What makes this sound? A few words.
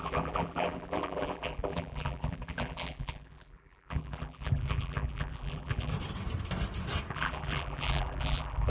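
rubbing on wood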